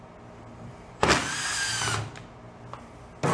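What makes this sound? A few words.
cordless drill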